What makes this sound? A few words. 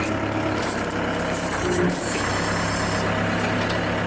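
skid steer engine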